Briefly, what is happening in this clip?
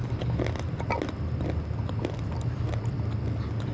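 Biting and chewing pieces of baked multani mitti (Fuller's earth clay).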